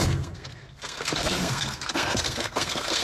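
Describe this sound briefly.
Metal frame and cardboard boxes being shifted around inside a steel dumpster: irregular knocks, clanks and thuds.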